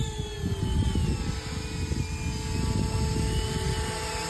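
Flish RC EC135 450-size electric model helicopter flying: the brushless motor and rotors give a steady whine that falls slightly in pitch over the first second or so, over an uneven low rumble.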